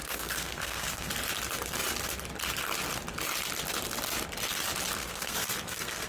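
Clear plastic wrapping around a bundle of small bags of diamond-painting drills crinkling as hands turn it over and squeeze it, in quick irregular crackles.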